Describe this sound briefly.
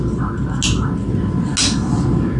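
Damned Designs Djinn XL folding knife being flicked open and snapped closed over and over.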